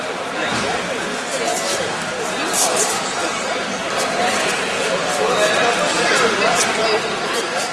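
Indistinct chatter and calls from a crowd of spectators, many voices overlapping, with a few sharp clicks about two and a half seconds in and again near the end.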